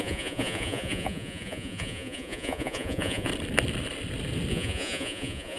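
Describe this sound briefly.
Mountain bike riding down a rocky dirt trail: tyres rolling and crunching over gravel and stones, with a steady rush of noise and frequent sharp knocks and rattles from the bike.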